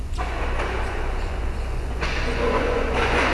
Centre Nord, Dijon, France - Cathédrale Saint-Bénigne de Dijon
zoom H4 with SP-TFB-2 binaural microphones
20 May 2012